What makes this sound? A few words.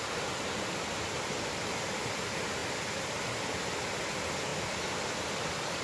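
river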